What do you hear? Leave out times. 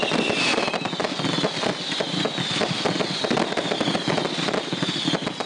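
Fireworks finale barrage: a few separate bangs.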